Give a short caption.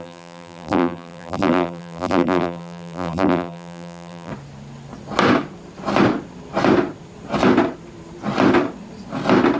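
A heavy cleaver chopping a carrot on a cutting board.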